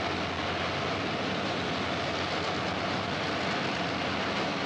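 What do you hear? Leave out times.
Union Pacific diesel-electric locomotives running as they pull a train past, a loud steady engine drone with rail noise.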